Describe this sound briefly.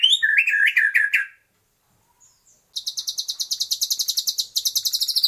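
White-rumped shama singing.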